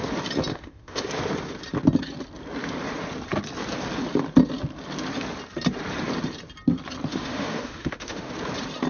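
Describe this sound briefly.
A cooler full of boiled crawfish being stirred and tossed with a metal paddle: the hard shells clatter against one another and the plastic cooler walls, with louder knocks now and then.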